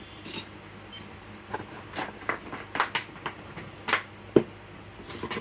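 Irregular light clicks and taps of small tools being handled on a repair bench, about a dozen over a few seconds, over a faint steady hum, with a short rush of noise near the end.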